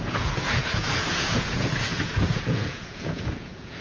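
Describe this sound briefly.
Irregular wooden knocks, thumps and rustling of furniture being handled: a wooden table is lifted and shifted, and the boards of a bed platform are set in place.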